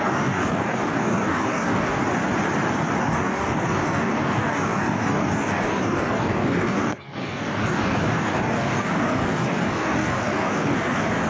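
Loud, steady rush of a muddy flash-flood torrent in spate. The sound breaks off for a moment twice, once just after it begins and once about two-thirds of the way through.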